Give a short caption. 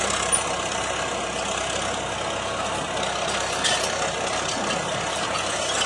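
Caterpillar D7 steel-track crawler tractor's diesel engine running steadily as the machine moves, with scattered short clanks.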